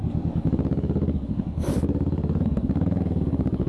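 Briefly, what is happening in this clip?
Kawasaki 650 parallel-twin motorcycle engine running at low speed with a steady pulsing exhaust beat, heard from the rider's seat.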